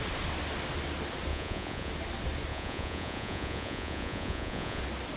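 Strong wind roaring across the microphone: a steady rushing noise with heavy low buffeting that swells and drops every second or so.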